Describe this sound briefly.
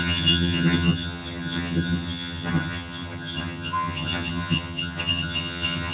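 A herd of goats moving about.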